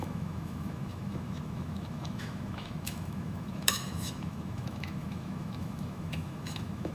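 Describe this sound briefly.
Close-miked eating sounds: chewing, with wet mouth clicks and smacks scattered through, over a steady low hum.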